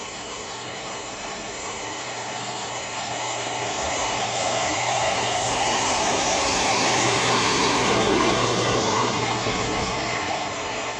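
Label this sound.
tractor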